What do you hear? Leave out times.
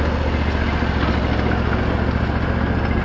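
Wood-Mizer LT40 portable sawmill's engine running steadily at idle.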